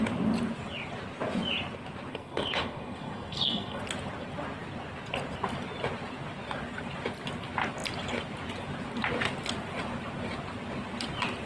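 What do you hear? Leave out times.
Eating by hand: chewing, lip smacks and fingers on plates, heard as scattered short clicks.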